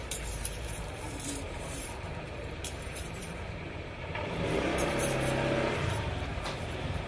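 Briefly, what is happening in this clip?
Small bell on a feather wand cat toy jingling in short shakes as the toy is flicked about, over a steady low background hum.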